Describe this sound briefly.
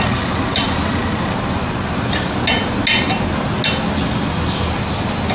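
Hex key clinking against the socket head cap screws of a split-bushing hub as they are tightened a little at a time, clamping the bushing onto the motor shaft: about half a dozen light metallic clicks and clinks, spaced irregularly.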